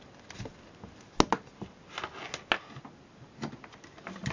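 Scattered clicks and light knocks from a plastic Panasonic ES6003 electric shaver being handled and set down on a silicone mat, the sharpest about one and a half seconds in and a small cluster near the end. The shaver's motor does not run: it will not charge or switch on.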